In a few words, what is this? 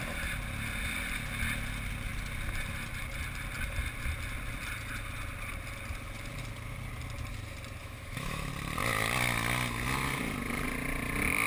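motorcycle engine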